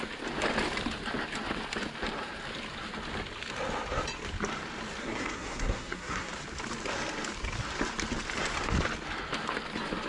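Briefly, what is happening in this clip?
Mountain bike ridden over rough rock: irregular knocks and rattles from the tyres, chain and frame over a steady rumble of wind on the microphone.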